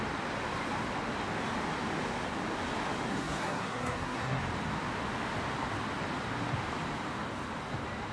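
Steady outdoor background noise, an even rushing hiss like distant road traffic, with one brief click about six and a half seconds in.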